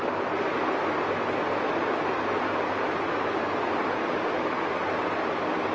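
Steady, even rushing noise that holds the same level throughout, with no tones, clicks or changes.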